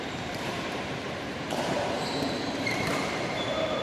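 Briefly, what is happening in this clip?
Badminton play: a few sharp cracks of rackets striking shuttlecocks.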